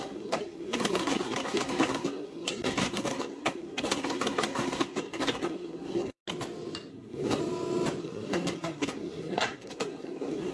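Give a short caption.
Power hammer striking a red-hot steel knife blank in a rapid, steady run of blows as the nadae blade is drawn out.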